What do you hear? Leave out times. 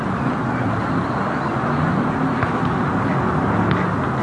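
Steady low outdoor background noise.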